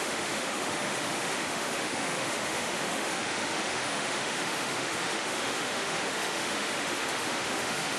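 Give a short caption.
Rushing creek water running over rocks and rapids: a steady, loud, even rush that does not change.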